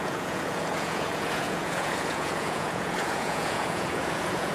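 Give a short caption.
Steady rush of water and wind.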